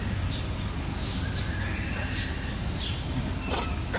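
Outdoor ambience: a steady low rumble under high, hissy calls that fall in pitch and repeat about every three-quarters of a second, with a few thin bird-like chirps and a short rising-and-falling call near the end.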